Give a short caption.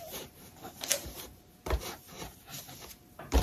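Breath blown through a drinking straw onto wet acrylic paint.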